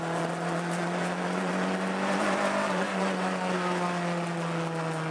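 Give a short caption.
Peugeot 306 FA7 rally car's engine, heard from inside the cabin as the car is driven at speed.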